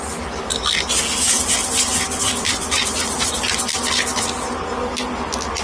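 A small precision screwdriver clicking and scraping on the screws and metal parts of an open laptop chassis: a run of light, irregular ticks as the screws go back in.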